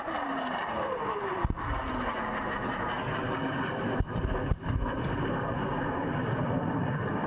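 F/A-18 Hornet jet passing overhead, its engine roar falling in pitch as it goes by and staying loud throughout. Three deep booms of pyrotechnic ground explosions simulating a strafing run: the first about one and a half seconds in, the other two close together a few seconds later.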